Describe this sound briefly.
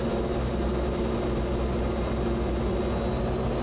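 Cessna Grand Caravan's Pratt & Whitney PT6A turboprop running steadily at low taxi power, heard inside the cabin. A steady high turbine whine sits over the low drone of the engine and propeller.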